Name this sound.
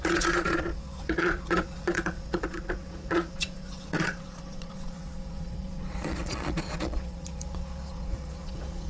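ice chewing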